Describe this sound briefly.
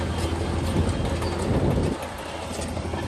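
Heavy diesel engine of a construction machine running steadily at a constant pitch.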